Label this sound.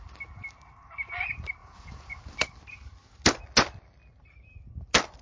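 shotgun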